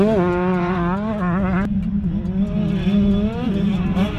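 125cc two-stroke motocross bike engine revving hard under a rider, heard from on board, its pitch climbing and bending as the throttle works. The revs drop sharply about two seconds in, then build again.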